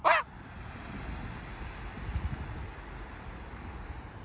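A brief vocal sound, then wind rumbling on the phone microphone over the low hum of distant road traffic.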